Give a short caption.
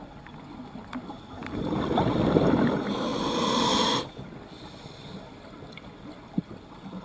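Scuba diver breathing through a regulator underwater.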